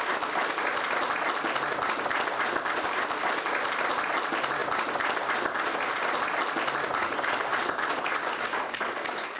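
Audience applauding: steady, dense clapping from many hands.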